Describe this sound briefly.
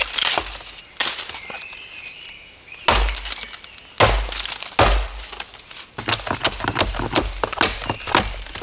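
Dry dead wood being snapped and broken for firewood.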